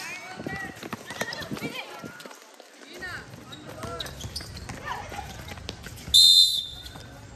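A referee's whistle gives one short, shrill blast near the end, stopping play for a foul, over players' shouts and a basketball bouncing on the hard court.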